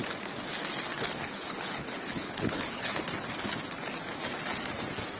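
Rough sea in a strong wind: waves breaking and surging, heard as a steady rushing noise.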